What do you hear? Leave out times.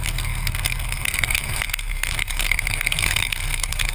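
Harley-Davidson motorcycle riding at highway speed in heavy rain: a steady low rumble of engine and wind, with a dense crackle of raindrops and spray striking the camera.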